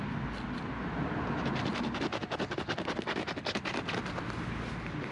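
Utility knife cutting through roofing felt: a rapid crackling rasp of about ten clicks a second, lasting a couple of seconds in the middle, over a steady low background hum.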